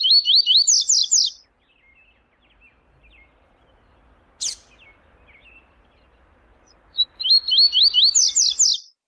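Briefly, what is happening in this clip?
Double-collared seedeater (coleiro) singing.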